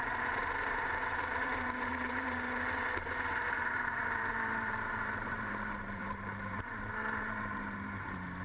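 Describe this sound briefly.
Racing sidecar outfit's engine running on track, picked up by an onboard camera along with rushing wind.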